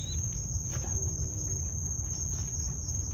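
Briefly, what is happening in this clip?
Night insects, crickets, trilling without a break at one high steady pitch, over a low steady rumble.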